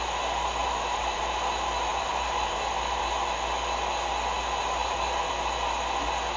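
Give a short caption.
Electric Maxant honey extractor running with a steady motor whir and low hum while it spins frames.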